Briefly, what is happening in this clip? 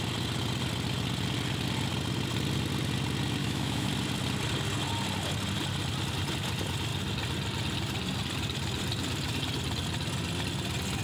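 Motorcycle engine running steadily at low revs, near idle, while the bike crawls along in slow traffic.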